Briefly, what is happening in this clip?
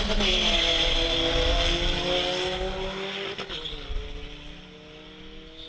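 Street-legal cars drag racing, their engines revving hard and shifting up through the gears, the pitch climbing and dropping again with each shift. There are several loud runs, and the sound breaks off and changes abruptly a few times.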